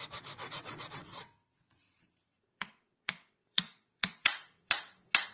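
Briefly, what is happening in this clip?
A wooden hammer handle being worked by hand with an abrasive tool.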